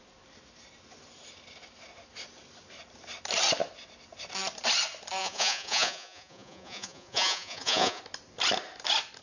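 Power drill with a screwdriver bit driving wood screws through a plywood base into a pine block, run in many short bursts of a fraction of a second each, starting about three seconds in.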